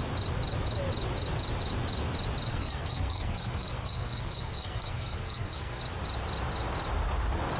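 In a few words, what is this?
cricket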